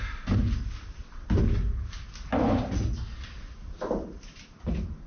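Footsteps and knocks on the plywood floor of a wooden boat cabin, with clunks as tools and offcuts are gathered up. About six irregular thuds, the loudest about two and a half seconds in.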